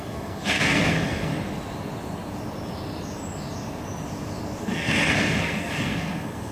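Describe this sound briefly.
Office furniture factory noise.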